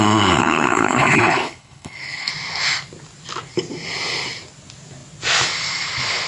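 A man breathing hard through his nose with a whole peeled mandarin filling his mouth. It opens with a loud, muffled groan that falls in pitch, followed by several noisy, wheezy breaths about a second long each.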